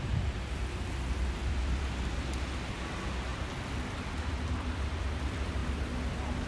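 Wet city street ambience in falling snow: a steady hiss of wet precipitation and car traffic on wet asphalt over a low rumble.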